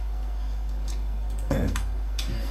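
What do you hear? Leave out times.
Typing on a computer keyboard.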